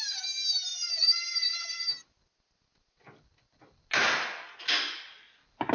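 Small handheld rotary tool with a cutting disc whining at high speed as it cuts into a steel star rivet, its pitch dipping under load, then it stops about one and a half seconds in. Three sharp knocks follow near the end.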